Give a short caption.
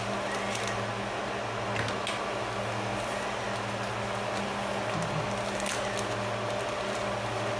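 Scattered small clicks and light plastic rustling from a laptop LCD panel in its protective plastic being handled, over a steady low hum.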